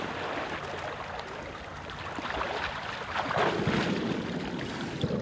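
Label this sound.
dog splashing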